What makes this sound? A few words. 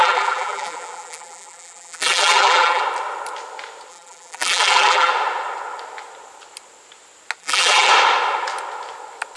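gunshot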